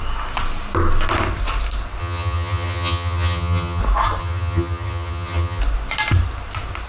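Clear plastic crinkling and clicking as a trading card in a hard plastic holder and sleeve is handled. The loudest click comes about a second in, followed by a few fainter ones.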